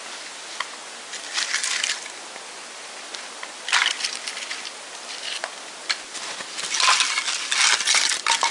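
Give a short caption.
Split firewood being handled and laid down on snow: scattered sharp wooden knocks as pieces strike one another.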